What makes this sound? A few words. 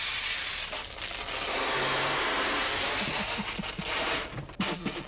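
fizzy water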